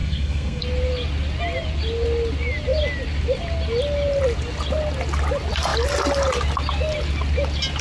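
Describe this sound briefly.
A hooked fish splashing at the pond surface several times while it is reeled in and netted, the splashes coming in short clusters.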